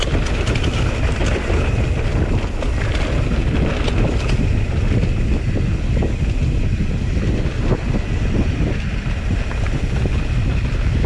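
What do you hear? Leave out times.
Wind buffeting an action camera's microphone while a mountain bike rolls fast along a dirt trail, with tyre noise and scattered rattles and clicks from the bike over rough ground.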